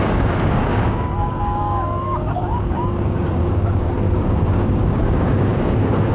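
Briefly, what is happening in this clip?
Rushing air buffeting the microphone of a rider on a Mondial Turbine thrill ride as it swings through the air, a loud steady rumble.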